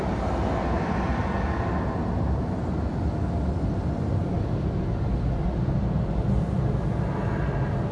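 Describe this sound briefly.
Automatic car wash heard from inside the car's cabin: large rotating brushes scrubbing over the glass and body with a steady low rumble, swelling a little now and then as a brush passes.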